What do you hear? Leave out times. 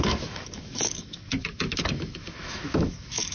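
Irregular clicks, knocks and rattles as a landing net holding a freshly caught drum, and the tackle with it, are handled on a plastic kayak deck.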